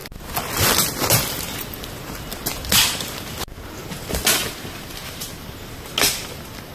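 Rubber-band slingshot being shot up into the trees: three sharp snaps a second or two apart, the first the loudest.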